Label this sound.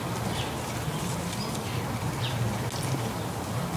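ambience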